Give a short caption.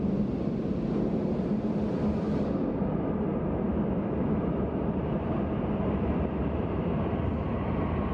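CAF AS-2014 metro train running past through the tunnel: a steady, loud rumble of wheels on rail.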